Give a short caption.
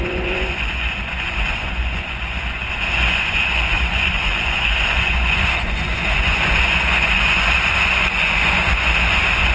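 Motorcycle riding at highway speed: a steady rush of wind and road noise over the engine's low rumble, picked up by a camera on the bike.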